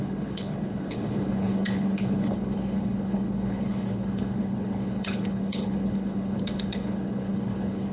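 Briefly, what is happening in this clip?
Metal kitchen tongs clinking and tapping against a glass jar as lemon slices are put in: about a dozen light, sharp clinks in scattered clusters, over a steady low hum.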